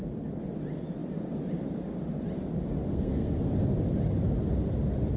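Wind buffeting the camera microphone: a steady low rumble that gets a little louder about halfway through.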